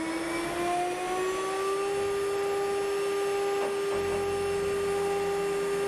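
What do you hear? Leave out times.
6040 CNC router spindle spinning up to its set maximum of 24,000 RPM.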